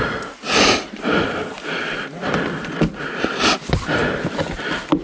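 A person breathing heavily, out of breath after exertion, with a couple of loud breaths about three seconds apart. Two sharp clicks come in the second half.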